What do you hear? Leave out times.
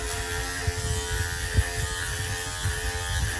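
Braun Silk-épil 9 Flex epilator with its shaver head attached, running on a lower speed setting while it shaves underarm hair: a steady motor hum with an even pitch.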